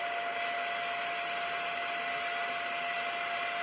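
DMF-42 twelve-speed geared-head drill press running, its motor and gearbox giving a loud, steady whine with one constant tone.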